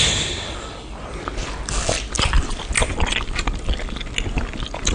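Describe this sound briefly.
Close-miked chewing and wet mouth clicks of people eating candy, in many short, irregular smacks.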